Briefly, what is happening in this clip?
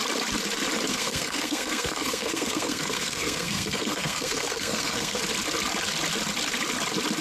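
Small forest stream trickling and splashing over mossy rocks in a little cascade, a steady rush of water.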